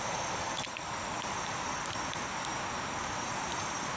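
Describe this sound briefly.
Steady high-pitched drone of forest insects over an even hiss, with a few sharp clicks.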